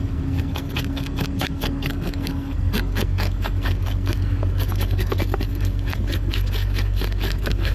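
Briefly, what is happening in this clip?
Kitchen knife sawing through a kahawai behind the head on a plastic cutting board, in quick rasping back-and-forth strokes that come in bursts with short pauses between.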